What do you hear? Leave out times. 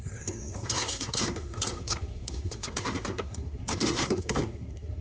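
Rummaging through a plastic recycling bin of junk: irregular clunks, rattles and rustles of cardboard, plastic and metal as objects are shifted and a long rod is pulled out.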